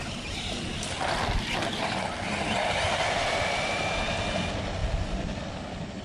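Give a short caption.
Small 1/16-scale RC truck with a brushless motor driving off.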